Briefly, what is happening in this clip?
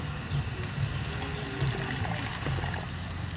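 Snails and chilies sizzling in a steel wok over a wood fire.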